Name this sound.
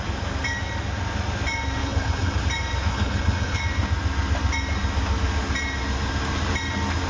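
train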